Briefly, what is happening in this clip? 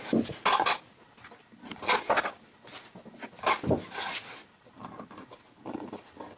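Marking tools scratching across a flat board: the points of a pair of dividers and a lead-holder pencil scribing lines.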